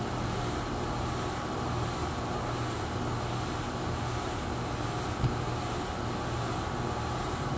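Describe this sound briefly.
Crompton Greaves High Breeze ceiling fan coasting with its power cut: a steady low whir with a few faint clicks.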